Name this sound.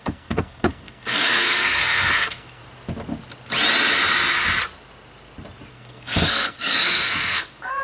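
cordless drill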